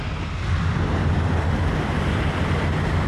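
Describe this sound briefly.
Wind buffeting the microphone over the wash of small harbour waves breaking on rocks.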